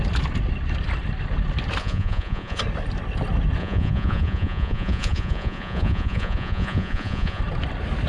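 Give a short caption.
Wind buffeting the microphone in an open boat: a steady low rumble with a faint even hum beneath it. A few light, sharp clicks come through here and there.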